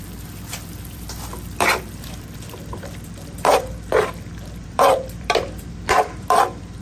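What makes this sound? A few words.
wok stirring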